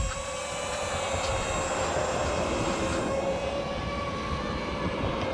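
DJI FPV drone's propellers whining steadily as it hovers and flies low nearby, over a low rumble.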